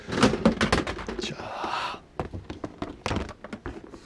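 Clear plastic storage box pulled out from a chrome wire shelf: a run of knocks and clatters of plastic against the metal rack, with a scraping slide about halfway through.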